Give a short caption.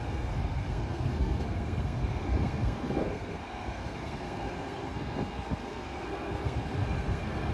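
JR Freight EF510 electric locomotive pulling a freight train away from a standstill, with a low rumble throughout.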